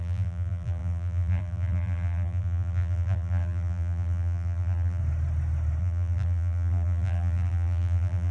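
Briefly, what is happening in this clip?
Lifted Jeep Wrangler's engine running at a low, steady idle as it crawls slowly into a dug-out frame-twister pit.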